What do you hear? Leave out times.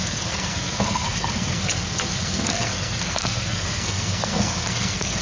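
Steady rain hiss with scattered sharp drop ticks and a low steady hum underneath.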